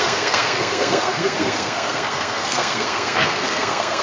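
Steady outdoor background hiss with faint, distant voices now and then.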